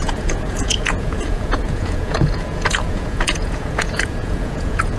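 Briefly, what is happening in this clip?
Close-miked eating of crispy fried chicken: irregular sharp crunches of battered skin being bitten, with wet chewing between them.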